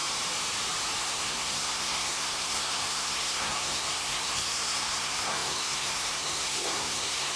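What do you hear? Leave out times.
Steam locomotive pulling away, with a loud, steady hiss of escaping steam throughout.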